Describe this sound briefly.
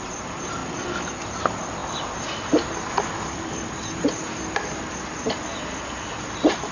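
Steady, high-pitched drone of singing insects in a summer garden.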